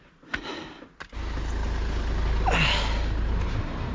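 A steady low rumble sets in about a second in. Near the middle comes one loud, breathy, falling exhale or sigh from a person straining to push a loaded e-bike uphill.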